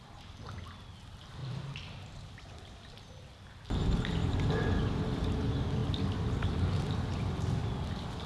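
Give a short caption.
Rain falling on lake water and dripping, with scattered drip ticks, in three cuts of different loudness.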